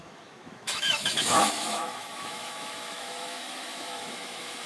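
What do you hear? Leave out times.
Toyota Corolla LE's 1.8-liter four-cylinder engine heard at the exhaust tailpipe.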